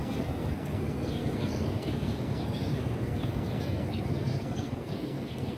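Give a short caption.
Steady low outdoor rumble, with many short, high bird chirps scattered through it.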